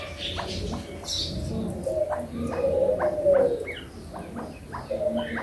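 Chukar partridge chicks calling faintly: many quick, high, short peeps, with four low drawn-out notes that drop in pitch at their ends, in two pairs.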